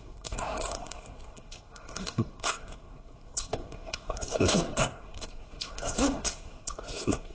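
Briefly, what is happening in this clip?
Close-miked eating of soy-sauce-marinated raw flower crab (ganjang gejang): biting and chewing on the crab, the shell crunching in many sharp clicks, with a few longer, louder mouth sounds.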